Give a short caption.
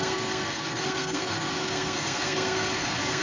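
CNC lathe turning a piston dome, the spindle running and the tool cutting steadily with a constant whine and cutting noise.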